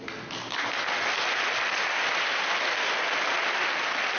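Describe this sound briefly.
Audience applauding.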